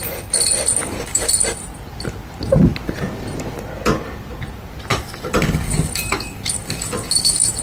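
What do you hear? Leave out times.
Budgerigars clambering on a wire cage and its hanging plastic toys: scattered soft clicks and rattles.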